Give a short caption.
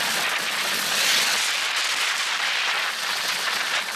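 Wind rushing over the microphone of a camera carried on a moving bicycle ride, with road and tyre noise.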